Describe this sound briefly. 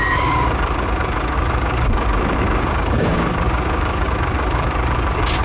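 A vehicle engine idling steadily.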